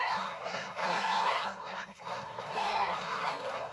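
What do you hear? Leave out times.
A flock of domestic brown Chinese geese honking continuously, many short calls overlapping one another.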